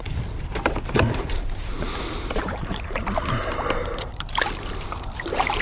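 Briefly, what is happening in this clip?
A hooked redfish splashing and thrashing in the water right beside a kayak's hull as it is brought in to be landed, with scattered knocks and clicks of gear and paddle against the plastic hull.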